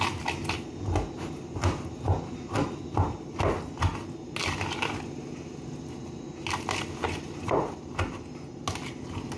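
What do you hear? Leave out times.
A spoon stirring and scraping a moist stuffing mixture in a plastic measuring jug, with irregular clicks and scrapes against the jug's sides and bottom and a few busier spells of quicker stirring.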